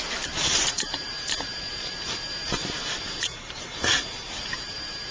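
Handling noise from a handheld camera: four sharp clicks and soft rustles over a faint, steady high whine.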